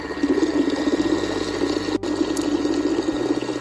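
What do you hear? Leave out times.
Thick split pea soup pouring and sloshing.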